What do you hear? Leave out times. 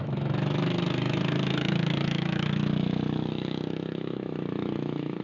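A motor engine running steadily and loudly close by, a low wavering drone with no change in speed.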